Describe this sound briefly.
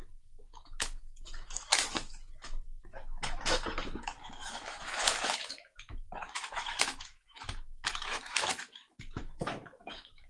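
A jumbo pack of baseball cards being opened and its cards handled.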